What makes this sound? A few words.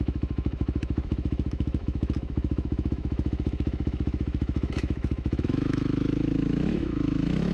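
dirt bike engine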